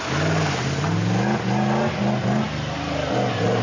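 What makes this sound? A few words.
truck engine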